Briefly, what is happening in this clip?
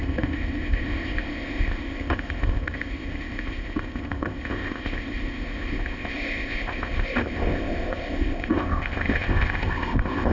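Steady wind rush and buffeting on the microphone of a camera mounted on a hang glider in flight.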